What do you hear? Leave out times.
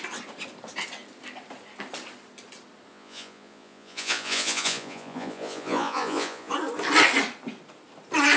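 Two Maltese puppies playing rough, with short yaps and the scuffle and scratch of paws in several loud bursts.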